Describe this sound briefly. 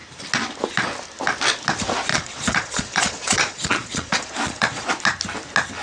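A small hand axe chopping steadily into a wooden spoon blank resting on a wooden chopping stump, roughing out its shape.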